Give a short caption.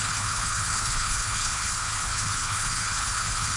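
Steady hiss and static on an aircraft's radio and intercom audio feed between transmissions, with a faint low hum underneath.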